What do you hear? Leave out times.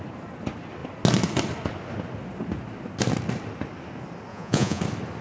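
Fireworks display.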